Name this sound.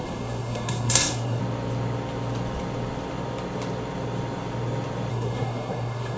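kitchenware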